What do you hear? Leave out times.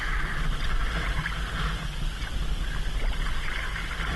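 Kayak paddle strokes, the blade dipping and pulling through calm sea water in two splashy stretches, over a steady low rumble of wind on the microphone and water against the hull.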